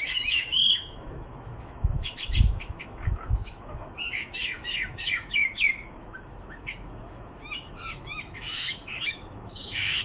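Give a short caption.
Birds calling in quick chattering runs of short, high notes, coming in four bursts.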